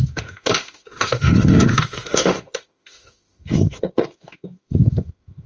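Handling noise as the wound stator of a washing-machine spin-dryer motor is picked up and moved on the bench. Knocks, clicks and rubbing come in several separate bursts.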